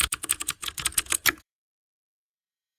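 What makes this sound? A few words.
power drill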